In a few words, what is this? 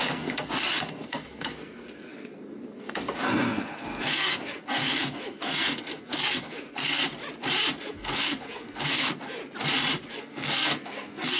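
scraping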